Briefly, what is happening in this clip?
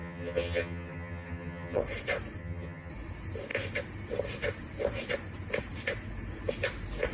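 Kitchen knife slicing cherry tomatoes on a wooden cutting board.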